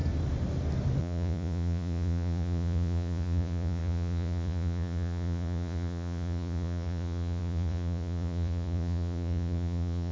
Glendale Ln, Beaufort, SC, USA - Glendale Lane - Marsh
Recording in the marsh surrounding a street in Beaufort, South Carolina. The area is very quiet, although some sounds from a nearby road do leak into the recording. There was a moderate breeze, and wind chimes can be heard to the right. Birds and wildlife were also picked up. The mics were suspended from a tree branch with a coat hanger. A low cut was used on the recorder.
[Tascam Dr-100mkiii & Primo EM-272 omni mics]
South Carolina, United States